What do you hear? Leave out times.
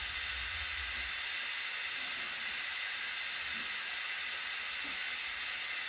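Jeweller's gas torch with a multi-orifice tip hissing steadily as its flame heats a ring to flow solder at the joint.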